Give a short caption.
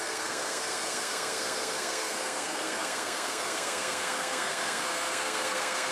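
Diesel engines of two intercity coaches, one a Mercedes-Benz, pulling up a steep climb. It is a steady rushing engine noise that grows louder as the buses draw near.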